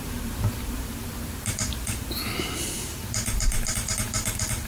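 Clicks from working a computer's mouse and keys: a few single clicks, then a quick run of about eight clicks a second.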